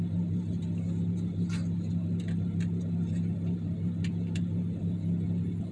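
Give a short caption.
Steady low hum of a running car heard from inside the cabin.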